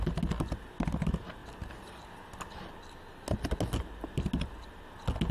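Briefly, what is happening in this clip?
Typing on a computer keyboard: several short bursts of rapid keystrokes separated by brief pauses.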